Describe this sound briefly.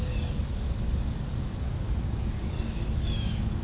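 House sparrows giving short, scattered chirps while feeding, over a steady high-pitched insect drone and a low rumble.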